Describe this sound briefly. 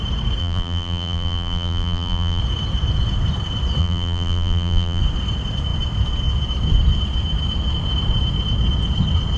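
Continuous high-pitched cricket-like insect trill on one steady pitch, with a low rumble underneath.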